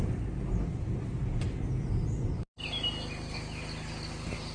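Car driving on a road, heard from inside the cabin as a low, steady rumble. About two and a half seconds in it cuts off abruptly and gives way to birds chirping outdoors.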